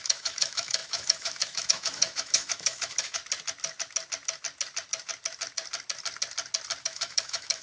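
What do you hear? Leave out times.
Homemade Stirling engine running and driving its water pump, its moving parts making a rapid, even clicking rhythm.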